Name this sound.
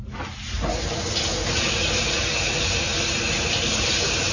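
kitchen faucet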